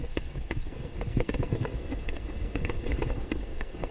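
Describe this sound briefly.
Bicycle rolling over a rough dirt road: tyre rumble and a continuous rattle of the frame and handlebars, with wind buffeting the bike-mounted camera's microphone.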